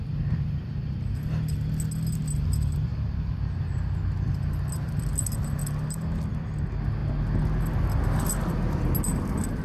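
Walking along a street pavement with a handheld phone: a steady low rumble of handling and street noise, with light clinking now and then, loudest about one and a half, five and a half and eight and a half seconds in.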